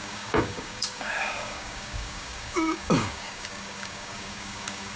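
A man clearing his throat twice with short, sharp sounds falling in pitch, right after a drink from a small glass. A light click comes about a second in, and there are a couple of faint hums between them.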